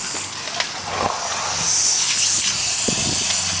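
A hiss, strongest for about half a second some two seconds in, over a steady low hum, with scraping and handling noise under the vehicle.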